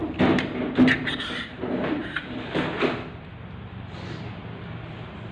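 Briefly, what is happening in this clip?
Irregular knocks and clanks of tools and metal parts being handled while a service valve is fitted to a refrigerator's copper refrigerant line.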